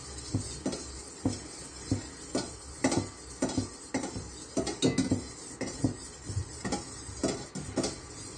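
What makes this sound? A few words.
spoon stirring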